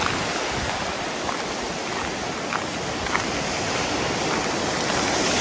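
Surf washing onto a rocky shore, a steady rush of waves, with wind buffeting the microphone.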